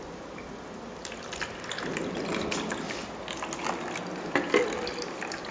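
Hands squeezing and kneading wet fermented Christmas melon pulp in a plastic sieve: squelching, with juice dripping and splashing through. From about a second in, the small wet clicks and splashes come thicker and faster.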